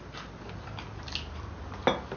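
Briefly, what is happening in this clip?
Table eating sounds: chopsticks and a spoon clicking irregularly against bowls and plates, with a few longer stretches of soup being sipped.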